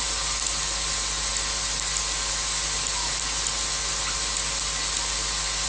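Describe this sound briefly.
Steady high-pitched hiss of a night insect chorus.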